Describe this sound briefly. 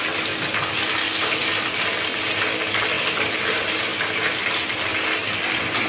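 Breaded chicken strips deep-frying in hot oil in a pan: a steady, dense sizzle and crackle.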